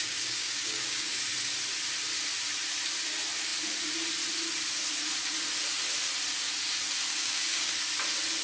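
Shrimp with peppers and garlic sizzling in olive oil in a frying pan over a gas flame, a steady even hiss.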